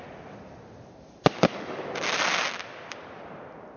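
500-gram consumer firework repeater cake firing: two sharp bangs about one and a half seconds in, then a dense burst of crackling lasting under a second, and one last small pop.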